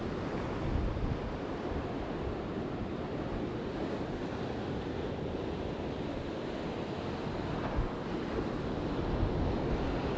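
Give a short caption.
Heavy ocean surf breaking and washing over a rocky reef shore, a steady loud churning rush, with wind buffeting the microphone.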